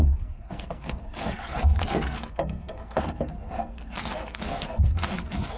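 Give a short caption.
Irregular wooden knocks and thumps, with rubbing and scraping between them, as fiberglass glow rods and pull string are worked through the wall framing.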